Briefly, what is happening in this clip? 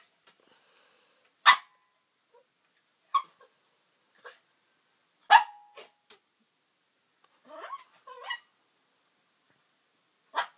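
Small Pomeranian–Japanese spitz dog barking at food it cannot reach on a shelf.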